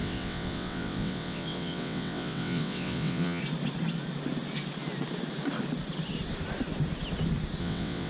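Birds calling in short, repeated, rising-and-falling chirps over a steady high insect drone, with one sharp click about five and a half seconds in.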